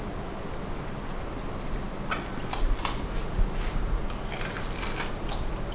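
Crisp-crusted breaded fried mashed-potato ball being bitten into and chewed: two short clusters of crunchy clicks, about two seconds in and again about four and a half seconds in, over a steady low hum.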